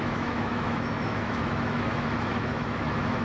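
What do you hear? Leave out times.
Engine of a track-laying machine running steadily: a constant hum over a broad mechanical rumble.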